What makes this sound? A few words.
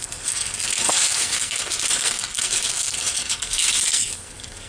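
plastic film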